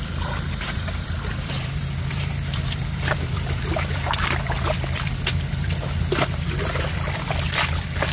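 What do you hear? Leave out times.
Hoe blades working wet mud and water in a flooded rice paddy, packing up the earthen field edge.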